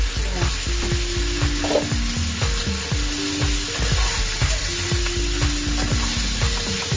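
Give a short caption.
Chicken wings and carrot chunks sizzling in hot oil in a stainless steel frying pan, with a spatula stirring and scraping against the pan. A quiet background tune of short stepping notes plays underneath.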